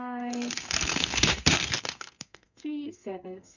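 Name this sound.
plastic bag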